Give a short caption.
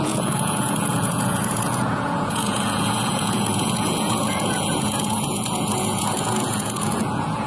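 Stick (arc) welding on a steel frame: the continuous crackle and hiss of the electrode arc, starting and stopping between welds, over a steady low hum.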